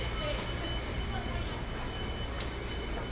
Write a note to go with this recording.
Old traditional market, Walking on the first floor of the old market